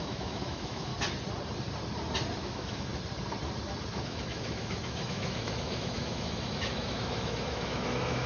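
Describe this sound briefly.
Steam traction engine running with a steady low rumble.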